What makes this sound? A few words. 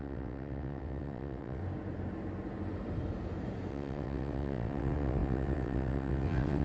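tractor mower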